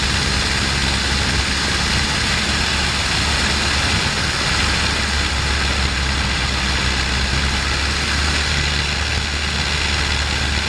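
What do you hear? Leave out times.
de Havilland Tiger Moth's Gipsy Major four-cylinder engine running at take-off power, heard from on board with the propeller and wind rush, steady and loud through the take-off run and climb-out.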